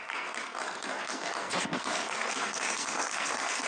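Audience applauding, starting suddenly and going on steadily, with a few louder claps close by near the middle.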